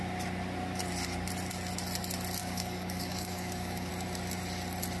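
Stick-welding arc of a 1/8-inch 7018 electrode crackling and sizzling, starting about half a second in, on an overhead weld. Under it, the diesel engine of a Lincoln Ranger 305D engine-driven welder runs steadily at welding speed.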